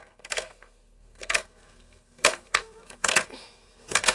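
Lego candy machine's plastic bricks clicking and knocking as it is handled: about ten short, sharp, irregular clicks, several of them in quick pairs.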